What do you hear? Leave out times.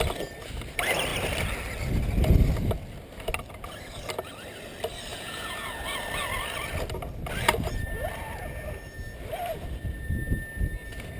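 Axial Wraith RC rock crawler driving over rocks and sand: its 27-turn brushed electric motor and gear drivetrain whirring, with the tires scrabbling and spitting sand. A thin steady whine comes and goes.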